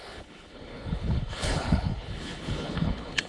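Wind buffeting the microphone in irregular gusts, a low rumble, with one sharp tick near the end.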